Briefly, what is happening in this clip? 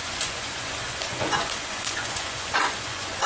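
Soaked Dehradun rice sizzling as it fries in oil and ghee in a nonstick pot, stirred and turned with a wooden spatula.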